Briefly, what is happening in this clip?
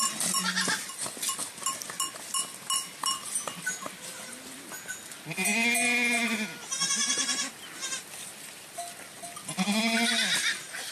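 Herd animals bleating: a handful of separate bleats.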